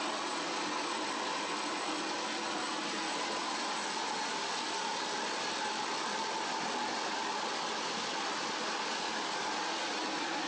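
Homemade gas turbine running steadily: a loud, even jet rush with a thin, high, steady whistle on top.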